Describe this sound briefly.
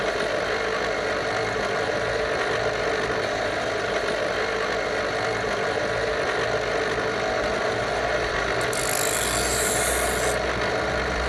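Bench grinder sharpening a blade.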